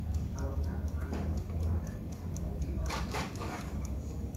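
Vintage German Wehrle alarm clock with a brass movement ticking steadily. A short burst of handling clicks and rustle comes about two and a half seconds in.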